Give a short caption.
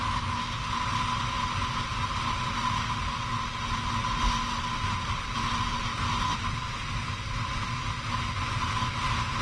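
Honda CBR250R's single-cylinder engine running at a steady highway cruising speed under a constant rush of wind and road noise.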